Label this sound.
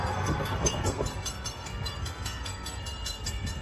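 crossing bell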